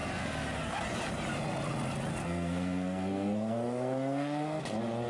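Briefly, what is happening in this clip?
Ford Fiesta rally car's engine through a corner.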